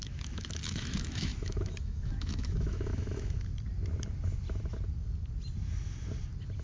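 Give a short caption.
Car driving, heard from inside the cabin: a steady low road and engine rumble.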